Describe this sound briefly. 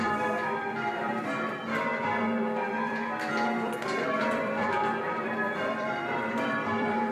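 Church tower bells change ringing: a ring of bells struck one after another in a steady, unbroken run, their notes overlapping and ringing on.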